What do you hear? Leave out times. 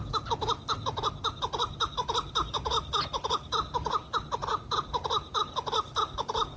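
Chukar partridge calling.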